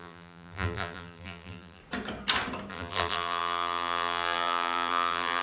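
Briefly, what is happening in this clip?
Scattered metallic clicks and knocks as a collet chuck holding an end mill is fitted into a milling machine's spindle.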